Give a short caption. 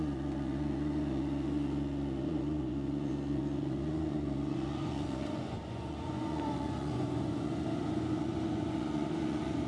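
Yanmar 3TNV70 three-cylinder diesel engine of a John Deere 2653B trim mower running steadily while the mower is driven, with a thin whine above the engine note.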